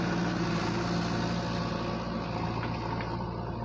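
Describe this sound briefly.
Diesel engines of a JCB 3DX backhoe loader and a Powertrac tractor running steadily while the loader fills the tractor's trolley with soil.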